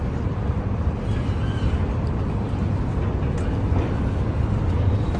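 A docked passenger ferry's engines idling: a steady low rumble.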